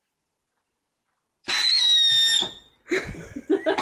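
Firework tank letting off a whistle: one loud, high, steady shriek of about a second that starts suddenly and sags slightly in pitch.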